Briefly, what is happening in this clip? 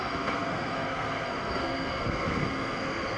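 Niigata SPN-50 horizontal machining center running, its spindle head traversing along the Y axis: a steady mechanical whir and hum with a faint high steady tone.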